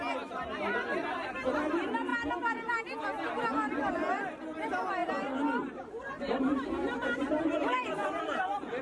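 A crowd of people talking over one another at once, many overlapping voices with no single clear speaker.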